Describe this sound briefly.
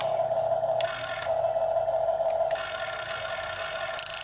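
Electric motors and gearboxes of a Huina remote-control toy excavator whining as the arm and bucket are worked.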